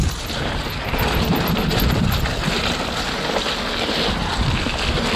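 Electric full-suspension mountain bike riding down a rough trail: tyres rolling over the ground with irregular knocks and rattles from the bike over bumps, and wind on the microphone.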